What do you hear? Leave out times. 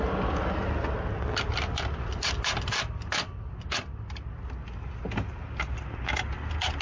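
Scattered sharp metal clicks and clinks of hand tools: a 10 mm socket taken from a plastic socket-set case and a cordless ratchet with an extension being handled and set onto a nut.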